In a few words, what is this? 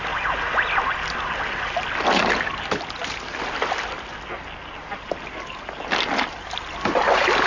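water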